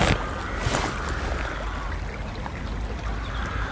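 Steady rushing noise of flowing river water, with a low rumble underneath.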